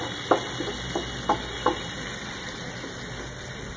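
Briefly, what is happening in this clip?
Wooden spatula tapping and scraping in a pan as it presses vermicelli and water flat.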